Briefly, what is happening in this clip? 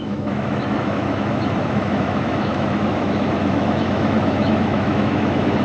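Norfolk Southern diesel-electric locomotives leading a slow loaded coal train, their engines running with a steady low drone that grows steadily louder as the train approaches.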